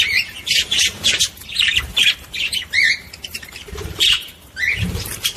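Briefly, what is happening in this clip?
Budgerigar warbling: a fast, irregular chatter of short chirps mixed with scratchy, buzzy notes.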